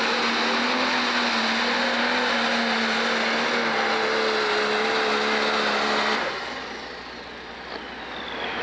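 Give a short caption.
Pro stock pulling tractor, a 7250 International Harvester with a single-turbo diesel, running flat out as it drags the sled: a loud, steady, pitched engine drone.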